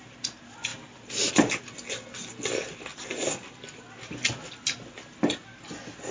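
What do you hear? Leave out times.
Close-miked eating sounds: fingers working rice on a steel plate with small ticks.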